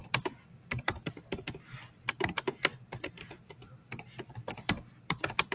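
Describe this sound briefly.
Typing on a computer keyboard: an irregular run of keystroke clicks, with short pauses between bursts.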